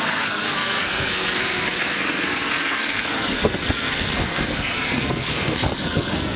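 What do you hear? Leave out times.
Sukhoi Su-26 aerobatic plane flying overhead, its nine-cylinder radial engine and propeller running steadily.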